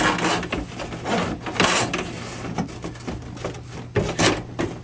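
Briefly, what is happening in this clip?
Steel cable of a drill-powered drain snake rubbing, scraping and knocking as it is worked by hand into a PVC sink drain pipe, with scattered sharp clicks and a low steady hum underneath.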